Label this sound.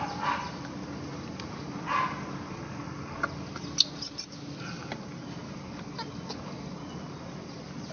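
monkey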